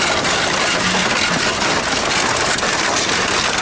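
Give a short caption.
Steady heavy rain, an even hiss with fine pattering.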